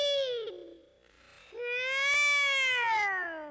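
A child's voice making two long, drawn-out calls. The first is short and falls in pitch; the second, about two seconds long, rises a little and then slides down.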